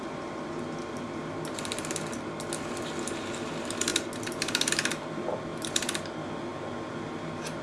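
Silma 250S Super 8 projector's motor humming steadily, with three spells of rapid mechanical clattering from its film transport as the film leader is pushed into the threading path.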